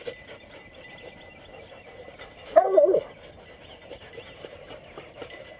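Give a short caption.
Young coonhounds barking treed at a raccoon raised up a tree.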